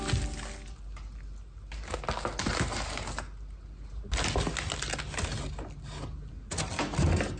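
Plastic grocery packaging crinkling and rustling as items are handled and set down on a countertop, in three bouts, with a soft thump near the end as something is put down.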